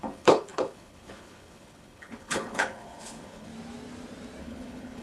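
Several loud clunks and clicks as an early-1990s desktop PC is switched on, then its fan and hard drive start up with a steady low hum from nearly four seconds in.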